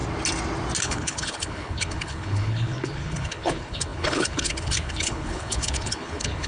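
Small, irregular metal clicks and clinks as a 5 mm Allen key turns and seats the bolts on a molle panel's metal mounting bracket, snugging them down.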